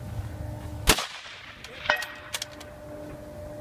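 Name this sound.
rifle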